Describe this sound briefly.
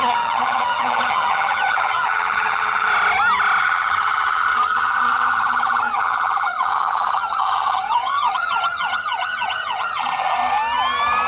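Sirens of fire trucks passing in a parade, several sounding at once.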